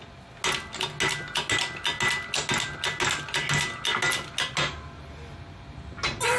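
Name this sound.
shop press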